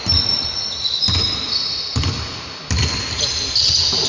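A basketball bouncing on a hardwood court, about once a second, with sneakers squeaking on the floor and a sharp smack just before the end of the third second.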